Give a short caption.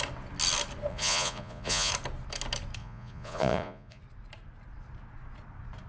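Socket ratchet wrench clicking as it backs out an engine-mount bolt.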